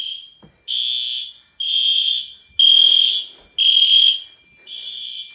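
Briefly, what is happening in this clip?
Fire alarm horns, including an Edwards Genesis horn strobe, sounding in alarm after a pull station was activated.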